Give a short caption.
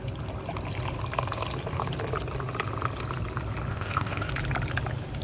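Warm water poured from a pot into a plastic bowl, splashing and fizzing as the bowl fills.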